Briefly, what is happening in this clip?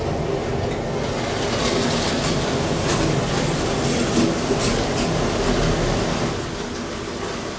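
Hydraulic elevator car travelling down the shaft with a steady hum and rumble.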